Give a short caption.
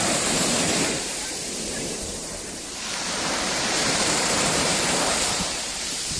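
Small waves breaking on a sandy beach and washing up the sand.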